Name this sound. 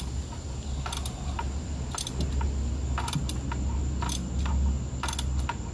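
ratchet wrench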